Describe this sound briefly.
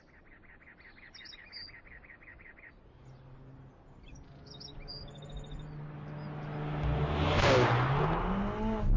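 Mercedes CLA 45 AMG's turbocharged four-cylinder through an Armytrix aftermarket exhaust, accelerating hard through several gears: the pitch climbs, drops at each upshift, and some shifts are marked by a sharp crack. After a sudden cut to a quieter stretch.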